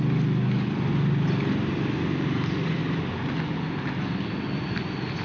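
Motorcycle engine running close by, loudest about a second in and then slowly fading, over the hum of street traffic.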